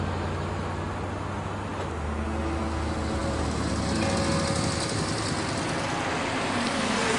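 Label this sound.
vehicle engine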